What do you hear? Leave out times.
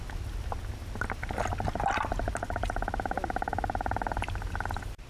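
Muffled low rumble of river water picked up by a camera held underwater.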